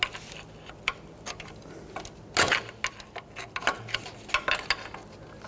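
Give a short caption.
Irregular metallic clicks and scrapes of a pry bar working against the coil spring on the parking brake cable end, prying the spring back to release the cable from the parking brake lever.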